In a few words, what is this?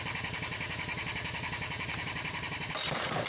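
hydraulic pump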